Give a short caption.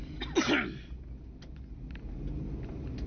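Steady low rumble of a car, heard from inside its cabin.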